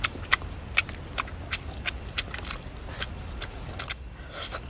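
Wet smacking and clicking of someone chewing a mouthful of grilled fish, sharp mouth clicks about three a second, over a faint low rumble.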